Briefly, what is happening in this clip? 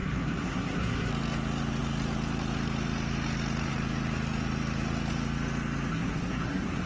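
A towed Swisher Brush King rough-cut mower's gasoline engine and a subcompact tractor's Yanmar diesel running steadily together while mowing tall grass.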